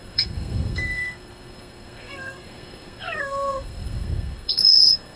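Pet parrot calling: a short chirp, a held whistled note, a few falling calls, then a loud high whistle about five seconds in.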